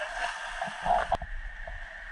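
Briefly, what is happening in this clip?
Ocean surf washing and splashing over a rocky lava shoreline, a steady wash of water.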